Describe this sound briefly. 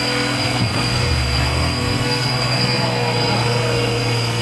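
Hino 500 FM 260 JD dump truck's six-cylinder diesel engine running hard and steady under load as the loaded truck struggles through slippery red clay.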